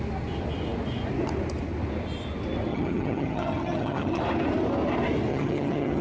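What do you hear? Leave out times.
Roadside traffic noise with vehicle engines running close by and people's voices talking over it.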